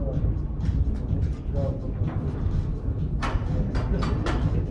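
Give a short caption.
Scattered metal clinks and knocks of barbell plates and collars being handled on a bench-press bar as the weight is changed, over a background of voices in a large hall.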